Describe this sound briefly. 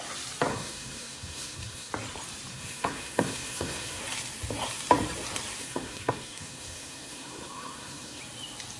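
Chopped onion sizzling in hot sunflower oil in a nonstick frying pan.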